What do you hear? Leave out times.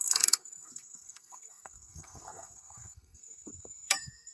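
Light clicks, ticks and soft knocks of fishing tackle being handled in a wooden boat.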